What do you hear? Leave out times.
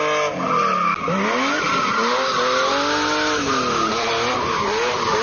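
BMW E36 drifting in tight circles.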